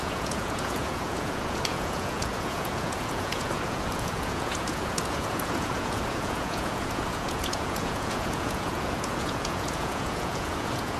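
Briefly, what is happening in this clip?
Steady rain: an even hiss with scattered sharp ticks.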